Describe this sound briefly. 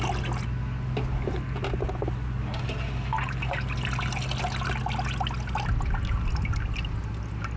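Water dripping and splashing in a steel basin as washed raw chicken pieces are lifted out of it by hand and laid on a steel plate. The splashes and drips are small and irregular and keep coming throughout.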